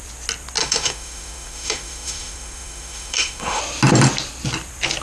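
Scattered small metallic clicks and taps of a screwdriver tip prying at a snap ring inside an NP231 transfer case. About four seconds in comes a louder knock and clatter of tools being handled on the bench.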